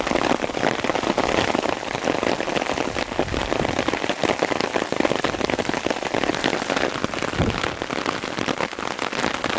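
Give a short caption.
Hailstorm: hail and rain falling in a dense, steady patter of countless small hits.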